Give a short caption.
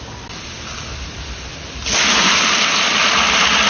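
Water poured from a container into a large metal pot of cow leg pieces, shallots and lemongrass.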